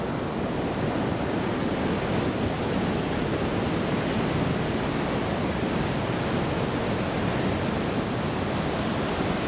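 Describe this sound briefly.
Magog River in high flood, white water rushing through the gorge and pouring over a concrete dam spillway.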